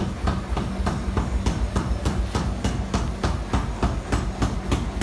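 Rapid, regular hammer strikes on metal in a forge, about four a second, over a steady low hum.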